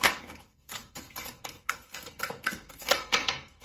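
Tarot cards being shuffled by hand: an irregular run of quick papery clicks and snaps as the cards slide against one another.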